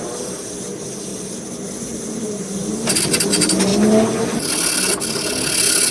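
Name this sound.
sanding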